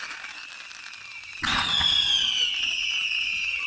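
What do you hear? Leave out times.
Fireworks display.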